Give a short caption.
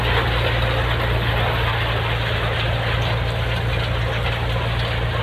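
Groundnut thresher running under load as groundnut plants are fed through it.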